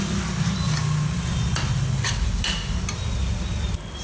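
A steel spoon stirring and scraping thick masala with yogurt in a stainless steel frying pan, with several sharp clinks of spoon on pan. The masala is frying gently over a steady low hum.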